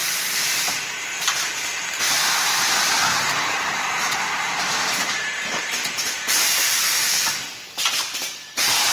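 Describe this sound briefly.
Automatic atta (wheat flour) bag-packing machine running.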